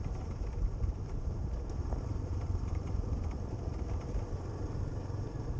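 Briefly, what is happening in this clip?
Suzuki DR350SE's single-cylinder four-stroke engine running as the bike rides along a gravel dirt track, its note rising and falling with the throttle.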